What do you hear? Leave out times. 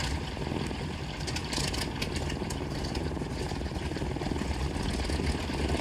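1929 Ford Tri-Motor's three radial piston engines running with propellers turning.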